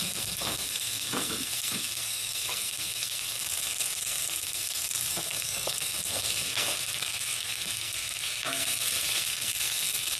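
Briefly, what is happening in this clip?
Sliced onion, carrot and chilli sizzling in olive oil in an enamelled cast-iron pan, with a steady hiss and scattered clicks and scrapes as a wooden spatula stirs them.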